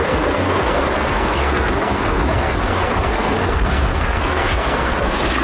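Shallow, fast brook water rushing and splashing over rocks in a riffle, a steady, even rush.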